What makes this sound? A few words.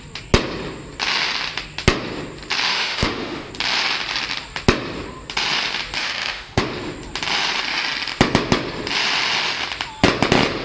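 fireworks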